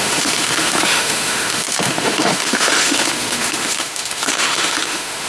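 A painted canister with its lid on being picked up and turned in the hands: irregular clicks, taps and scrapes.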